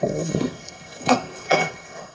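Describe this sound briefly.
Gloved hand turning crumbled oat-flour chechebsa over in a ceramic bowl, a faint dry rustling as the pieces are coated with oil.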